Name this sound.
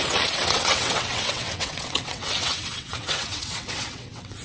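paper napkin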